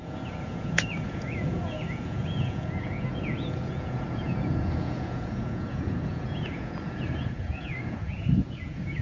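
Small birds chirping repeatedly, short rising-and-falling notes, over a steady low rumble. A single sharp click about half a second in.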